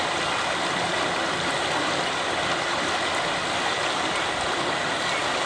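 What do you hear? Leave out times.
Shallow river water flowing steadily over a stony bed.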